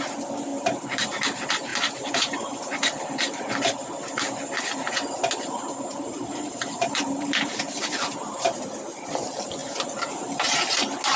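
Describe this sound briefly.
Kitchen knife tapping on a plastic cutting board as peeled tomatoes are diced: quick, irregular light chops.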